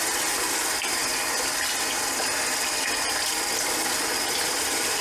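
Bathroom sink tap running steadily with cold water, with small splashes now and then as the face is rinsed.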